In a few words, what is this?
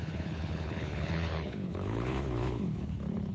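ATV engine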